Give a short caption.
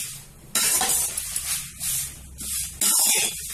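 Metal slotted spoon stirring dried Brahmi (vallarai) leaves in a metal kadai: dry leaves rustling and the spoon scraping the pan in uneven strokes. The stove is off, and the leaves are being crisped in the pan's leftover heat before grinding.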